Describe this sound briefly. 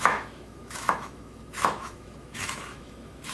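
Chef's knife slicing a jalapeño pepper into rings on a cutting board: about seven slow, evenly spaced cuts, each ending in a knock of the blade on the board.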